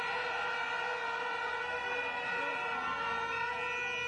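A loud, steady pitched tone held without any change in pitch, like a sustained horn or instrument note, over faint crowd noise.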